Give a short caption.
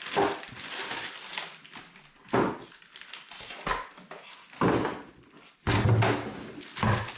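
Unpacking a cordless chainsaw: styrofoam packing being pulled out and set down, and a plastic bag rustling as it is worked off the saw, with repeated dull thunks at irregular intervals.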